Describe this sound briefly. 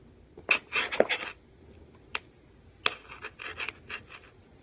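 Kitten wrestling a cable on a laminate floor: irregular bouts of scratching and scraping with light clicks and taps, from claws scrabbling on the floor and furniture and the cable and its plug knocking about.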